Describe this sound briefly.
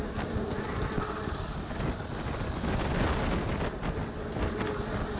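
Bobsleigh running down the track with a passenger aboard: a rumbling, rattling run that grows steadily louder as it gathers speed, with a thin whine that rises in pitch.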